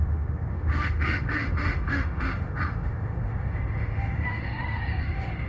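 Farmyard fowl calling: about half a second in, a duck quacks a quick run of about eight calls, roughly four a second, growing fainter, then a rooster crows once for about a second and a half. A steady low rumble runs underneath.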